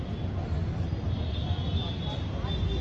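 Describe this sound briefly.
Busy street ambience: a steady traffic rumble.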